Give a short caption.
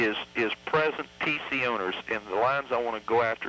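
Speech: men talking in conversation on an old recording, with a faint steady hum beneath.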